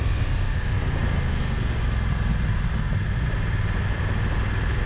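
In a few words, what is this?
motorcycle engine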